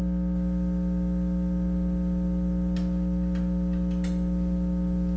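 Steady electrical hum made of several fixed tones, unchanging throughout, with a few faint clicks about halfway through.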